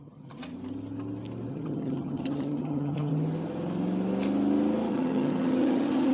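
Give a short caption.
Chevrolet Silverado 4.8-litre V8 exhaust through a Carven R muffler, heard from inside the cab while the truck accelerates.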